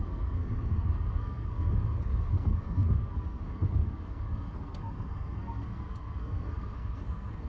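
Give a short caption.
Road and engine noise inside the cabin of a moving car in traffic: a steady low rumble with a faint hiss above it.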